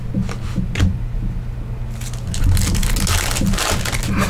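A trading card pack wrapper of 2024 Topps Cosmic Chrome being torn open and crinkled, loudest about three to four seconds in, after a few light clicks near the start.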